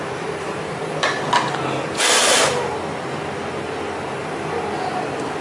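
A single short puff of blown air, about half a second long, onto a freshly glued joint of cut aluminium can strips, the way excess glue is blown off to make it dry faster; two light clicks of handling the can come just before it.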